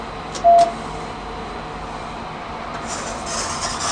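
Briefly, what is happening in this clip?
An elevator's floor button is pressed.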